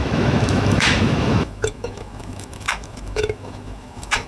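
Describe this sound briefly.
Clinks and knocks of kitchenware as green chillies and a boiled tomato are picked off a steel plate and dropped into a plastic jar. There are a series of short, sharp clicks.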